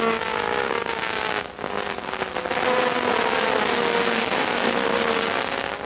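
A pack of Formula Atlantic single-seaters running at high revs through a corner, their four-cylinder racing engines blending into one buzzing, crackly drone. The engine notes fall slightly as the first cars pass, then a second, louder swell comes about two and a half seconds in as the bunched field goes by, fading away before the end.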